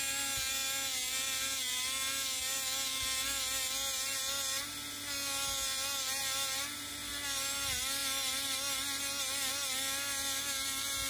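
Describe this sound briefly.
Small handheld rotary tool spinning a buffing wheel against a heat-blackened copper ball: a steady high motor whine whose pitch wavers and dips now and then, over the hiss of the wheel on the metal. The buffing is taking off the black oxide film to bring up the red cuprous oxide beneath.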